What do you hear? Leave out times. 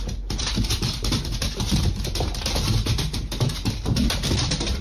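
Dachshund puppies tugging and tearing at a paper bag, a dense run of small crinkles and rips.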